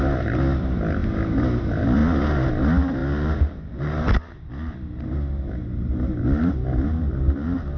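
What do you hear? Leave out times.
Off-road racing engine heard onboard, revving up and down hard without letup as the throttle is worked along the trail.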